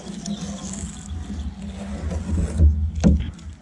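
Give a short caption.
Hands rustling and scraping at adhesive tape strips on a car's trunk lid.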